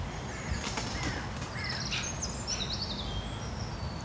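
Small birds calling in woodland: a few short chirps and quick trilling phrases, clustered in the first half to three seconds, over a low steady rumble.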